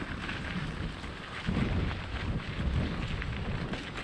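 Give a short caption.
Mountain bike ridden over a rough dirt and rock trail: wind rumbling on the microphone over the noise of the tyres, with scattered sharp knocks and rattles from the bike.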